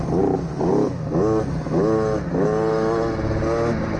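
Small dirt bike engines running: a low steady drone under about five short revs that each rise in pitch, the last held longer near the end.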